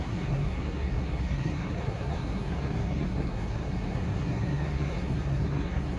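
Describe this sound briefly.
Idling vehicle engines with a steady low hum over street noise.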